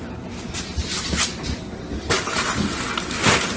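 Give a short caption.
Cardboard rustling and scraping in short, irregular bits as a hand rummages inside a shipping box, shifting its flaps and contents.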